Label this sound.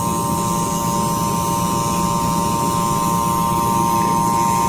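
machine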